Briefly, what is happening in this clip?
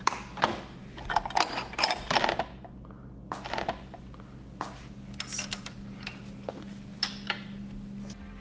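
Hand unpacking of machine accessories: repeated clicks, clunks and clinks of metal tools and parts being handled and set down.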